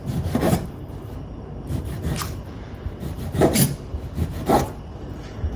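Chef's knife slicing raw topside beef into thin strips on a bamboo cutting board: a few quiet, brief strokes of the blade drawing through the meat and scraping on the wood.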